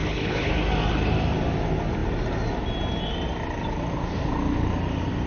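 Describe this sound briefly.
Busy street ambience: a steady rumble of motor traffic with general roadside bustle.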